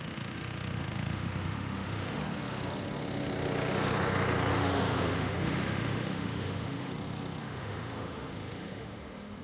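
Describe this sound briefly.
Powersmart 21-inch walk-behind lawn mower's 144cc single-cylinder four-stroke engine running steadily under load while cutting thick grass, growing louder and fainter as the mower is pushed toward and away along its passes.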